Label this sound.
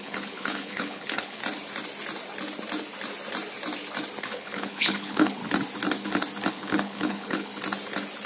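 ceiling fan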